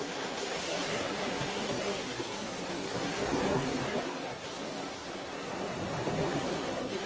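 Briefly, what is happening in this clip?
Ocean surf washing onto a sandy beach in repeated swells, with wind gusting on the microphone in low rumbles.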